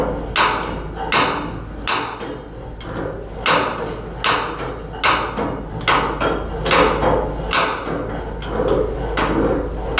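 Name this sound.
hammer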